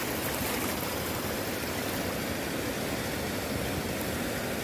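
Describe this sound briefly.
Sea surf washing and rushing in the shallows with wind on the microphone.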